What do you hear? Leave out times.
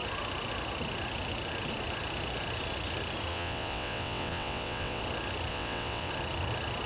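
Insects droning steadily at a high pitch.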